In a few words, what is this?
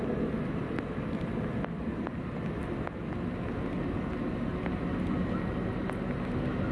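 diesel locomotive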